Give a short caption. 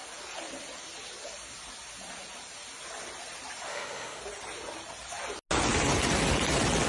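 A faint hiss of water in a flooded room.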